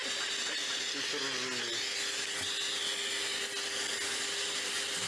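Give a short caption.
Vacuum cleaner running steadily with its hose nozzle held against a cat: a continuous hiss with a steady hum under it.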